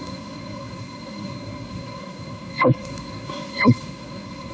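Steady hum and hiss from a computer microphone, broken by three short, sharp clicks of a computer mouse: one near three seconds in, one about a second later, and one at the very end.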